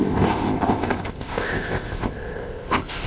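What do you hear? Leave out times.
Nylon motorcycle cover rustling as it is pulled and adjusted by hand, with scattered light clicks and knocks.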